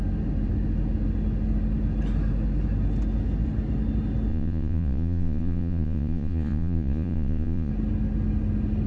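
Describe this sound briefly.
Jet airliner cabin noise on final approach: a steady rumble of the engines and rushing air, with a constant low hum and a faint high whine that comes and goes.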